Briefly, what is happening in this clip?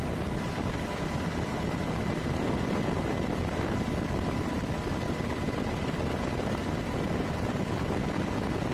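Steady engine and rotor noise of the aircraft carrying the camera in flight, with a constant high whine running through it.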